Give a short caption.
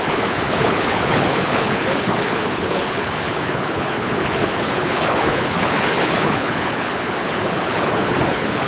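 Lake Superior waves washing in and breaking over rock ledges along the shore: a continuous rush of surf that swells and eases gently.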